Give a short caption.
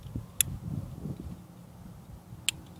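Climbing gear clinking: a handful of sharp metallic clicks of a cam and carabiners knocking together on a harness rack as a cam is worked out of a crack, over soft rustling of clothing and gear.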